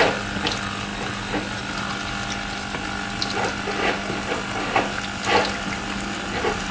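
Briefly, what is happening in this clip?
Neff dishwasher filling with water.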